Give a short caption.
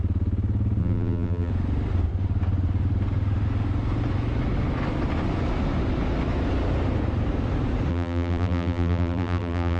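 Honda Dominator NX650's single-cylinder four-stroke engine running steadily while riding down a gravel road, with the crunch and rush of tyres on loose gravel.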